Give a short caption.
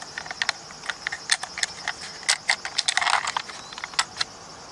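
Plastic toy trucks clacking and knocking against each other and the cardboard box as they are handled and lifted out, in sharp irregular clicks.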